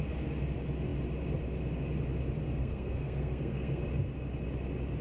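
Steady low rumble inside a passenger car of a TRA DR2800 diesel multiple unit on the move: the underfloor diesel engine running and the wheels on the rails, heard through the carriage.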